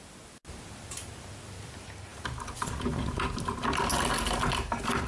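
Bar clamps being loosened and taken off a glued-up cutting board: metal clicking and rattling of clamp screws, handles and sliding jaws. It starts about two and a half seconds in and grows busier and louder toward the end.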